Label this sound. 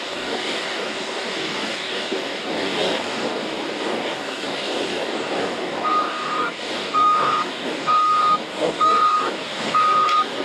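backup alarm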